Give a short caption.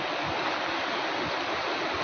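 Kunhar River rapids rushing over boulders: a steady, unbroken sound of white water.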